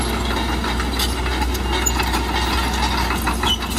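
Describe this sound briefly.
Komatsu D31PX bulldozer's diesel engine running under load, a heavy low drone with scattered clanks and clicks from the machine at work.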